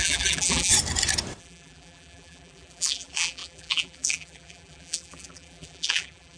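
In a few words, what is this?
caramel sauce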